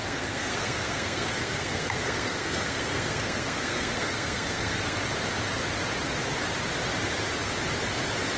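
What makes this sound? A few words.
rain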